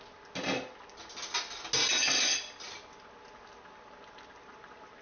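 Kitchen utensils clinking and clattering: a spoon knocking against a metal spoon rest as it is handled. A short knock comes first, then a run of clinks for about two seconds.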